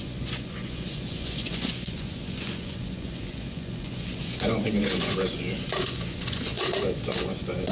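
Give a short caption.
Small objects handled and rustled on a desk.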